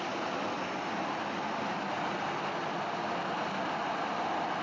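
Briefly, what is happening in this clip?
Boeing 737-800's CFM56-7B turbofan engines running at taxi power as the jet taxis, a steady jet whine and rush.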